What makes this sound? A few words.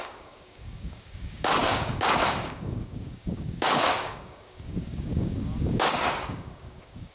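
gunshot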